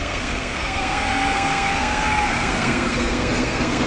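RC model Cessna 182's motor and propeller running as the plane taxis on asphalt, the pitch rising about a second in and falling back near the three-second mark.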